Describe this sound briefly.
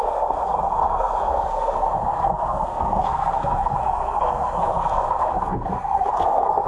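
Muffled underwater noise picked up by a submerged camera: a steady rushing hiss with low rumbles.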